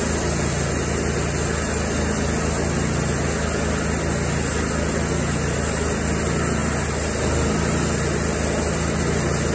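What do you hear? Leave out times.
Cook's MP-32 portable band sawmill running steadily, its engine driving the band blade through a log.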